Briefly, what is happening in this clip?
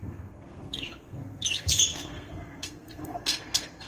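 Pet budgerigars chirping.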